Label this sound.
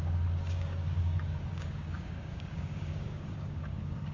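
machine hum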